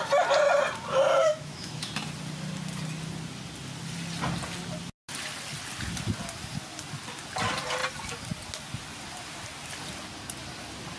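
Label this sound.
rooster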